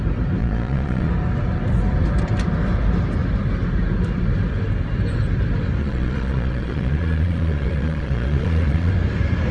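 CN coal train's freight cars rolling across a grade crossing, a steady low rumble heard from inside a stopped car, with a few sharp clicks about two seconds in.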